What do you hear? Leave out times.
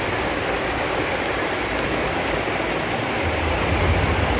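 Steady rush of wind and air noise from riding in an open-sided cabriolet lift cabin.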